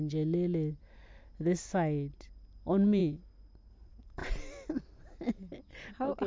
Lupane, Zimbabwe - Learning about rainmaking and birds in Binga...
...i asked Gogo in particular to tell us about her recent research in Binga that she had mentioned to the night before.... Thembi discovered that the geographically and historically closest rain-maker to her area in Lupane had lived in Binga... she went for a two-weeks research to Binga, and got to know the story of Maalila. He used to perform rain-making rituals at Binga’s hot springs until the Zimbabwe government and National Parks claimed the land as private property. Based on Gogo’s research, a thirteen-episode TV series about Maalila was developed and produced in Binga...
Thembi Ngwabi now better known as Gogo (Ugogo means granny in Ndebele) describes her transformation from a young creative woman grown up in town (Bulawayo), a dancer, bass-guitarist, director of plays and films and of the Amakhosi Performing Arts Academy to a rapidly-aged, traditional rain-dancer in the Lupane bushland…